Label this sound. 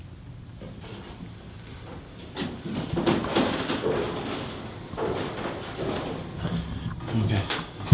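footsteps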